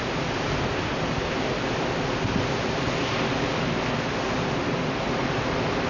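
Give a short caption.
Heavy Pacific Ocean surf breaking over rocky shore, a steady unbroken rush of white water.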